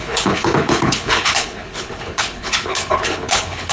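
A dog stirring and making small sounds: a quick run of soft clicks and breaths over the first second and a half, then scattered fainter ones.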